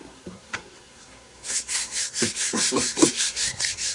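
Palms rubbed quickly back and forth against each other, starting a little under two seconds in: a faint, even swishing of about six strokes a second.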